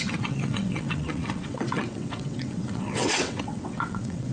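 Close-up chewing and slurping of udon noodles in hot pot broth: soft wet mouth clicks, with one louder slurp of noodles about three seconds in.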